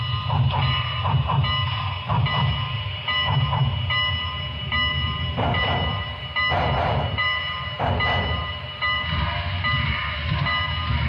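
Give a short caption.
Sound-equipped HO scale model of a Norfolk & Western class A 2-6-6-4 steam locomotive (Broadway Limited Paragon3) running with a train: a steady rhythm of recorded steam exhaust chuffs from its onboard speaker over a continuous rumble.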